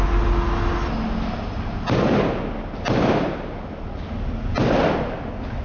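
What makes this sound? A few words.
fireworks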